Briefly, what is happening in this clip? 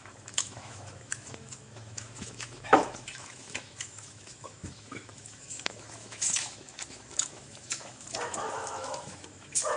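People eating by hand off banana leaves: chewing and mouth sounds close to the microphone, with rice and fish handled on the leaves.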